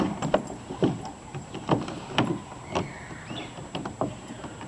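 A black Labrador biting and tugging at the rim of a plastic kiddie pool: the plastic crackles and knocks in a string of sharp, irregular clacks, roughly two a second.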